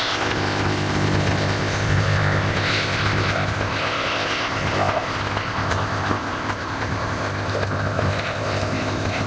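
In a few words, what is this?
locomotive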